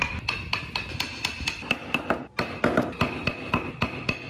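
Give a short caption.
A wood chisel being struck with a mallet while carving into solid wood.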